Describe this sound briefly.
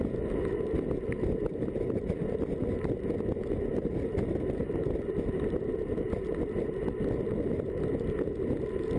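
Wind rushing over an action camera's microphone on a fast bicycle descent at 30–45 km/h: a loud, steady low roar with no breaks.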